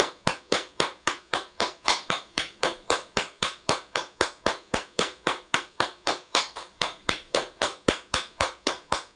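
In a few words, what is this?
hand clapping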